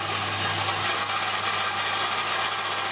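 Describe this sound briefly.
Milling machine running.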